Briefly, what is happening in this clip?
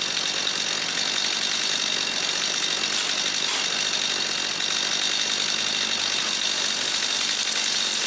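Gas chainsaw running steadily through brush and saplings.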